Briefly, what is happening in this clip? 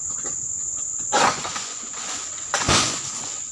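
A steady high-pitched insect drone runs throughout. Over it come scattered knocks and a few longer rustling bursts from an oil palm harvesting pole (egrek) working in the palm crown, cutting fronds or fruit bunches.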